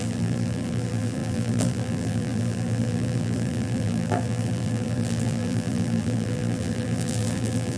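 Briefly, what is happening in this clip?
Metal kitchenware clinking now and then as a stainless steel pot, its lid and a draining tray are handled at a sink.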